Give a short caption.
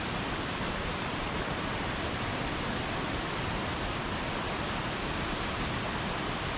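Small forest waterfall pouring over rocks into churning white water: a steady, even rush of water.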